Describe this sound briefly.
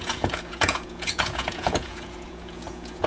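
Plastic parts clicking and knocking as they are handled.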